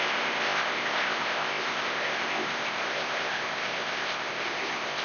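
Steady rain falling on open water: an even patter of many drops striking the surface, with no let-up.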